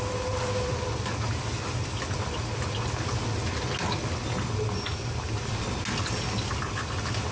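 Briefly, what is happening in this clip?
Salted water boiling in a wide pan with napa cabbage leaves blanching in it, and several sharp clicks of metal tongs knocking against the pan as the leaves are turned.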